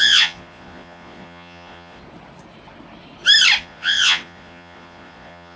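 Parakeet giving three short, shrill calls, each rising then falling in pitch: one near the start, then two in quick succession about three and a half seconds in.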